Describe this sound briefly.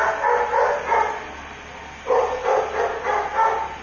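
A dog barking in two quick runs of rapid barks.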